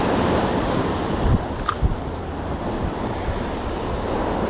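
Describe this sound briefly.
Sea waves washing on the shore.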